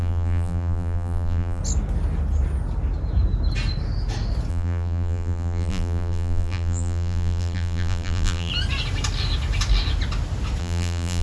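Small aviary finches chirping: a short chirp about three and a half seconds in and a quick run of chirps about eight and a half seconds in, with scattered soft clicks, over a steady low rumble.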